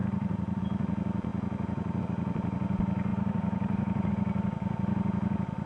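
Ducati Panigale V4S's V4 engine idling steadily in first gear as the bike rolls to a stop.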